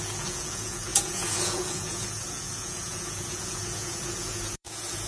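Sweet potato leaf and dried fish curry simmering in a wok, a steady sizzling hiss from the bubbling sauce, with one sharp click about half a second in. The sound breaks off for an instant near the end.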